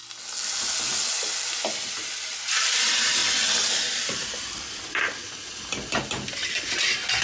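Hot tadka (oil with mustard seeds, curry leaves and green chillies) sizzling as it is tipped from a small iron tempering ladle into a steel pot of kadhi; the sizzle swells about three seconds in, then fades. It gives way to a spoon clinking and scraping against the steel pot as the kadhi is stirred.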